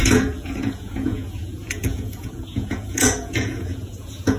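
A few scattered light clicks and taps as a replacement fuel gauge and its gasket plate are worked into the opening of a generator's metal fuel tank, the sharpest about three seconds in.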